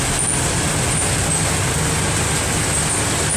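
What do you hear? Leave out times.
Scania Enviro400 MMC double-decker bus heard from inside on the upper deck while driving: a steady low engine and drivetrain rumble with road noise.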